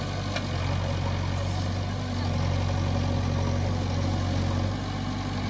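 JCB 3DX Xtra backhoe loader's diesel engine running with a steady low hum while the front loader bucket works through the mud. The engine note dips briefly just after the start and again about four and a half seconds in.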